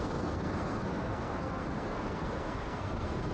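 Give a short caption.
Waves breaking against a concrete pier.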